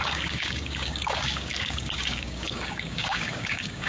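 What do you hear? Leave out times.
Small splashes, drips and sloshing as a wet nylon cast net is gathered up and handled by someone standing in shallow water. The sounds come as many short, irregular splashes and ticks over a low steady background noise.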